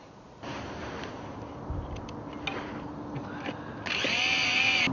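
Small cordless Li-ion screwdriver motor whirring for about a second near the end as it turns a screw on a bicycle bottle cage, after a few faint clicks.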